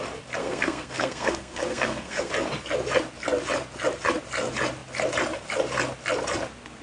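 Cow being milked by hand: rhythmic squirts of milk hitting the milk in a metal pot, about three to four squirts a second, stopping near the end.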